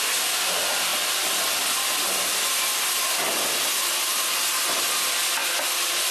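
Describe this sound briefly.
Hand sanding of a carved wooden sculpture: abrasive rubbing over the wood, making a steady scratchy hiss.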